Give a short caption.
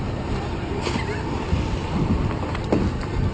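Wind buffeting the microphone and water moving around a small boat, with seabirds calling a few times over it and a couple of short sharp clicks.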